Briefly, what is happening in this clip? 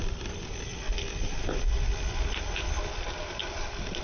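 Gravel bike ridden over muddy dirt singletrack: tyres crackling on the wet trail.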